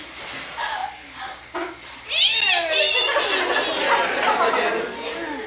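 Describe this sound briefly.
Voices of a small group in a room.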